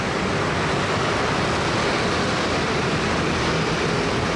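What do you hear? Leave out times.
Dense rush-hour traffic noise: a steady, unbroken wash of many motor scooter engines together with other road vehicles.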